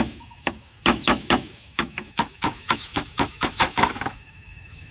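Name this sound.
chopping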